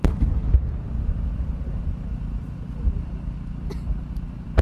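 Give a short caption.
10-inch (shakudama) firework shells.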